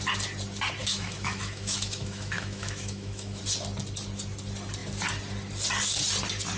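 Pug puppy making short dog noises and scuffling as it plays and tugs at a fuzzy boot, with a longer, louder noisy sound about five and a half seconds in. A steady low hum runs underneath.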